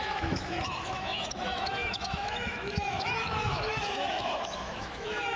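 A basketball being dribbled on a hardwood court in repeated bounces, with sneakers squeaking in short high chirps, over the noise of an arena crowd.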